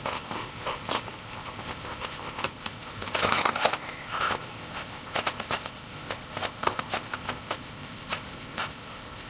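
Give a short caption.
A white Edding 750 paint marker scratching and tapping on latex balloons as the eyes are coloured in, mixed with rubbing of the balloon figure as it is handled.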